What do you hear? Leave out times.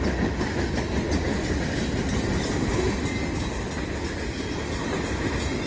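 Cars of a CN mixed freight train rolling past at close range: a steady rumble of steel wheels running on the rails.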